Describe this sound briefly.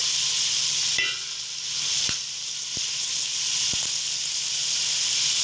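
Sliced chicken and onions frying in a large metal wok with a steady sizzle.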